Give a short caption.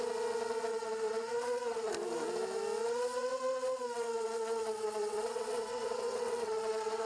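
FPV racing quadcopter's brushless motors and propellers whining, heard through its onboard camera. The pitch rises and falls constantly with the throttle.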